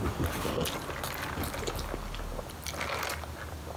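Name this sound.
chewing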